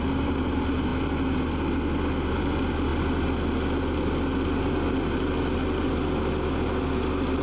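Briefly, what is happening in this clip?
LiuGong single-drum vibratory roller's diesel engine running steadily at close range, a constant unbroken drone.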